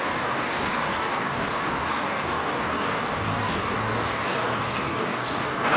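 Steady rushing background noise with a low hum underneath, even in level and without distinct events.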